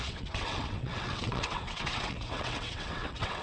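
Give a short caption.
Mountain bike descending a muddy forest singletrack at speed: a steady rush of tyres on wet dirt with frequent clatters and knocks as the bike rattles over roots and bumps, mixed with wind on the microphone.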